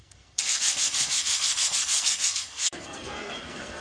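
Quick, even rubbing or scraping strokes, several a second, starting abruptly and cut off sharply; then a busy crowd hubbub of voices.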